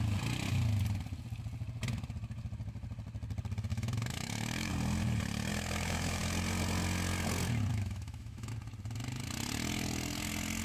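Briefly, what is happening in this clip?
ATV engine revving hard and easing off again and again as the quad churns through deep mud.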